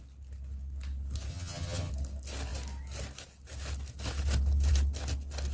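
Thin plastic carrier bag crinkling and rustling in short irregular bursts as its knotted handles are worked loose, over a low steady hum.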